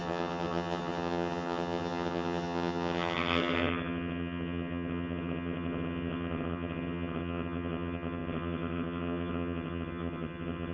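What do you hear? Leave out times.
BMW K1200R inline-four engine running at high revs on the move, its pitch slowly rising.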